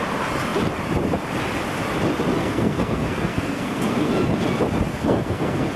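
Wind buffeting the camcorder microphone: a loud, gusting rush of noise, heaviest in the low end.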